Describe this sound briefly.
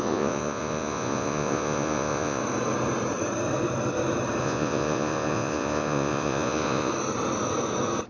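Handheld propane torch on a small propane cylinder, its flame blasting steadily into kindling to light a smoker's fire.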